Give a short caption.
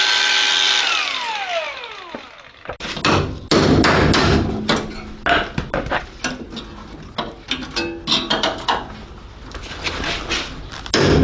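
An 18V cordless angle grinder with a cutting disc runs with a steady whine while cutting rusty sheet-steel sill, loudest in three surges.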